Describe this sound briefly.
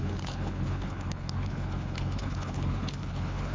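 Compact tractor's engine running steadily as its front loader pushes a brush pile, with dry branches snapping and cracking throughout.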